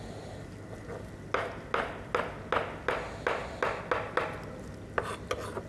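Large kitchen knife chopping a bunch of fresh dill on a cutting board: about nine sharp, even chops, two or three a second, then a couple of lighter taps near the end.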